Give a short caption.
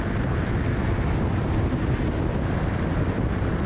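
Kawasaki Ninja ZX-10R's inline-four engine holding a steady, slowly drifting note at cruising speed under a loud, constant rush of wind noise.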